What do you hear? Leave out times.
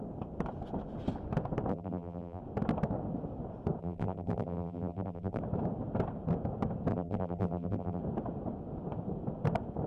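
A fireworks display going off without a break: many booms and bangs following close on one another and merging into a continuous rumble, with wind blowing across the microphone.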